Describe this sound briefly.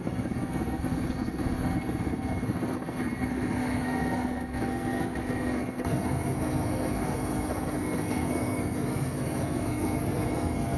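Mi-8 helicopter heard from inside its cabin in flight: the twin turbine engines' steady whine over the heavy rotor noise.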